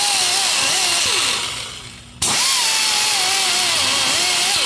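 Cordless drill running twice, each time for about two and a half seconds, with a hissing scrub as it works against the engine. The motor's pitch wavers under load and falls away as it slows at the end of each run.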